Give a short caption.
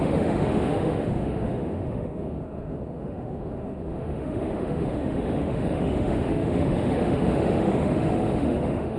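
Wind rushing over the camera microphone.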